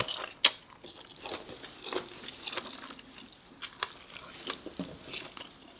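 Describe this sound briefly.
A person eating seafood papaya salad with raw leafy greens close to the microphone: irregular crunching, biting and chewing.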